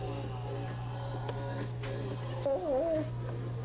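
A brief, wavering, high-pitched vocal call about three seconds in, over a steady hum and faint background talk.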